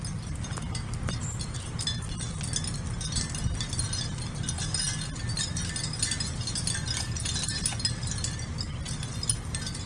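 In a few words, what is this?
sparrow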